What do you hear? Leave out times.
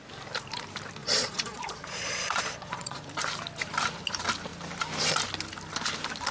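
Eating with the hands from steel plates: fingers squishing and mixing rice with curry, wet chewing and lip smacks.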